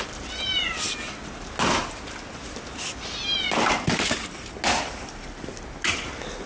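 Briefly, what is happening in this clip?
An axe chopping firewood.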